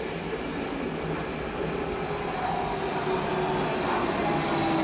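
Berlin S-Bahn class 481 electric train pulling into the station. Its running noise grows louder as it nears, and a whine falls in pitch in the second half as it slows.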